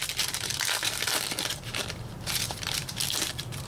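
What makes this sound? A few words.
card pack wrapper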